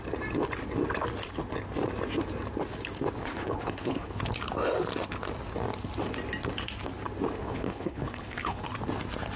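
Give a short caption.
Close-miked chewing and crunching of shell-on shrimp, with wet mouth sounds and a steady run of small crackles.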